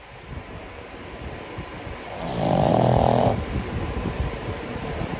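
A young pug snoring in its sleep: quieter snoring breaths throughout, with one long, loud snore about halfway through.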